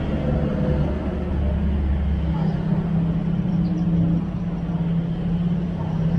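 Road traffic on a city street: the engines of cars and vans running with a low, steady rumble.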